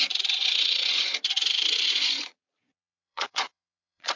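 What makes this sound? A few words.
magnetic balls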